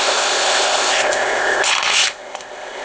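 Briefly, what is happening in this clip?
MAP gas torch hissing steadily as it heats a seized leaf-spring U-bolt nut, broken by several short loud bursts of an impact gun working at the nuts. The nuts need the heat because the gun cannot undo them cold.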